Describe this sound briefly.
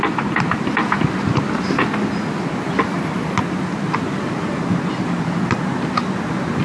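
A football being struck back and forth between two players on grass.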